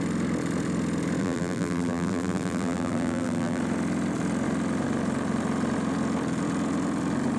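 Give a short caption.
Single-cylinder two-stroke chainsaw engine (a GL5200M) driving the propeller of a large model aeroplane, running steadily at idle on the ground.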